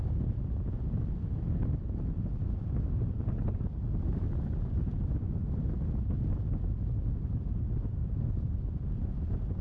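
Heavy, steady wind buffeting a microphone riding on a moving pickup truck, over a low road rumble, with a few faint knocks.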